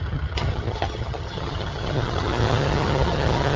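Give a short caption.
Kubota M6040SU tractor's diesel engine running steadily while the tractor drives through mud.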